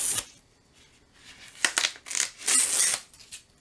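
Masking tape being peeled off the edges of a watercolour paper sheet in three short ripping pulls: one at the start, one about two seconds in, and a longer one just before three seconds. The tape is sticking hard to the paper.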